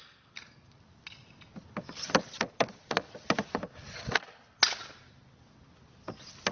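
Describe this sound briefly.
Easton Mako composite hockey stick working pucks on a plastic shooting board: the blade scrapes and clacks across the board, with sharp cracks as it strikes the pucks.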